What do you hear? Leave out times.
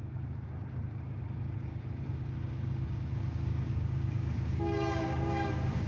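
Diesel freight locomotives approaching, their engine rumble growing steadily louder.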